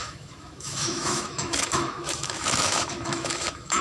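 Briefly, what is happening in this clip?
Holland lop rabbit busy in its wire cage: scattered light clicks.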